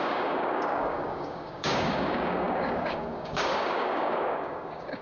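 Three shotgun blasts, about a second and three quarters apart. Each rings out in a long echo in the enclosed indoor range.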